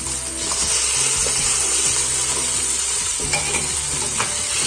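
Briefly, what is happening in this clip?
Beef rouladen sizzling steadily as they sear in hot oil in an open stainless pressure-cooker pot, with occasional light clicks of the spatulas against the meat and pot.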